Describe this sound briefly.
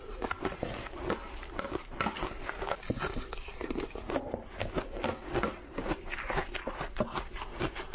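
Shaved blender ice being bitten and chewed: a quick, irregular run of crisp crunches, mixed with a metal spoon scraping the ice in a plastic jug.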